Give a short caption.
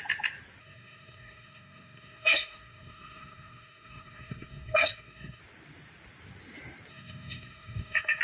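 Forest birds calling.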